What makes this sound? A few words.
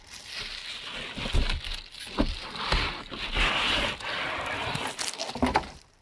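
plastic bag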